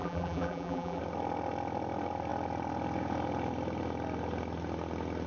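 Single-engine light aircraft's piston engine running steadily at low power while taxiing onto the runway, heard from inside the cabin as an even low drone.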